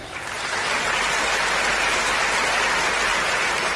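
Audience applause from a large seated crowd, building up over the first second, holding steady, then easing slightly near the end.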